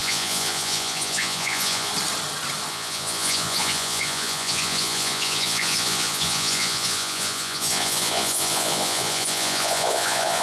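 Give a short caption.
Water spraying from a grooming tub's hand-held hose sprayer onto a wet dog's coat, splashing and dripping into the tub, as the colour shampoo is rinsed out.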